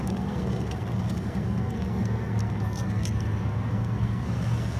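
Steady low engine hum from a motor in the distance, growing a little stronger partway through, with faint small clicks as a hook is worked out of a small fish's mouth.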